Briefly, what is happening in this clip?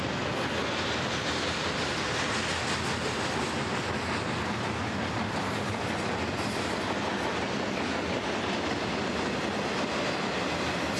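Double-stack intermodal train's well cars rolling past close by.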